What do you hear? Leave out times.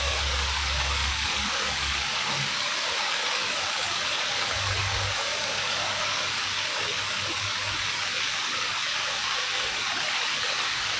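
Water from rock waterfalls splashing into a pond: a steady rushing cascade.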